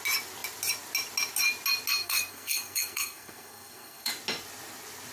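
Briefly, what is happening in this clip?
A metal utensil clinking and scraping against a ceramic bowl as tomato sauce is scraped out into a frying pan.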